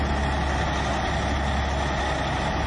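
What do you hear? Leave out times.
Heavy diesel engine of a loaded log truck running steadily.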